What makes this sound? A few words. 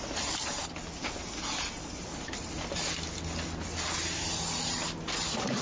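spray paint can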